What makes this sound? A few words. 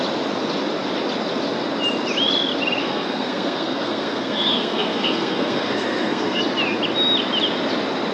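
birds and insects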